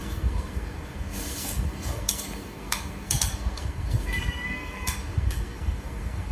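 Metal spoon clinking and scraping against a ceramic rice bowl while eating, a few scattered clicks. About halfway through, a short steady high-pitched cry lasting under a second.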